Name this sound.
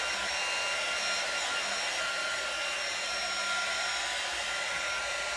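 hairdryer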